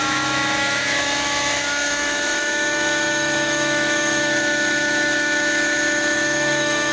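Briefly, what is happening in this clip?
Nitro-engined RC helicopter running in a hover, with a steady whine of engine and rotors.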